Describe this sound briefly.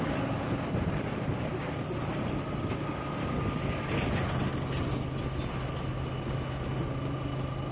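Motorbike on the move: engine running under road and traffic noise.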